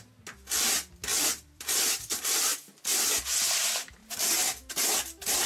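Bent rasp scraping across pink foam board in quick, repeated strokes, about two a second, starting about a second in.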